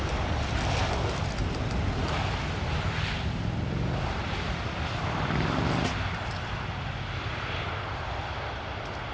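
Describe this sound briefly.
Airbus A319 airliner's jet engines running at high power as it rolls along the runway, the noise loud and slowly easing.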